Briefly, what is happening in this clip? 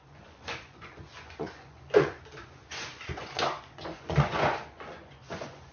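Cardboard boxes, plastic bags and packed drum-kit parts being handled: irregular knocks, clatters and rustling.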